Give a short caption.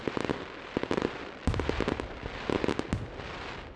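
Aerial fireworks display.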